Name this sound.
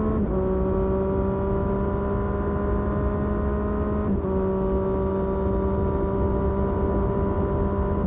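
motorcycle engine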